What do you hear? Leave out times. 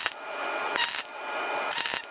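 MIG welder arc (YesWelder MIG 205DS running 0.023 inch wire) laying short spot welds on thin automotive sheet metal.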